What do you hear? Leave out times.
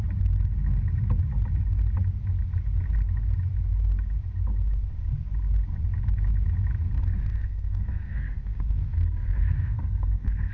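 Small fishing boat under way on choppy sea: a steady low rumble of its motor and hull running through the water.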